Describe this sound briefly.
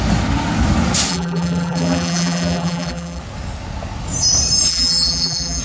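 Automated side-loading recycling truck at work: its diesel engine runs steadily, broken by sharp knocks and bangs, a rising hydraulic whine and a short air-brake hiss as it stops and its arm lifts a recycling cart.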